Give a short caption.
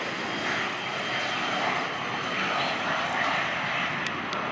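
Twin turbofan jet engines of an Embraer E-99 early-warning aircraft running on the runway.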